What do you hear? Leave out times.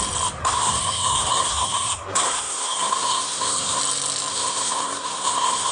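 StarQ W3 electric pressure washer running steadily, its water jet hissing as it blasts a potato and brick.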